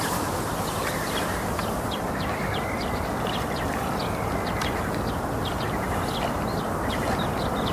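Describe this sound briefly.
Birds calling with frequent short chirps and calls over a steady low rumble.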